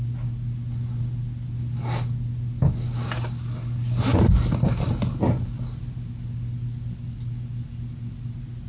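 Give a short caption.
Steady low hum of a well pump system running as it refills the pressure tank toward its 50 PSI cut-out.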